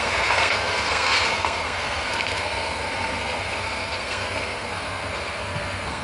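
Passenger train running away along the track, its rail rumble fading steadily, with a few low thumps near the end.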